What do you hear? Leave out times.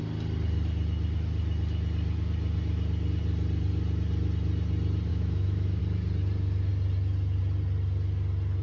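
Pickup truck engine running as the truck backs away and turns. The low engine note holds steady for most of the time.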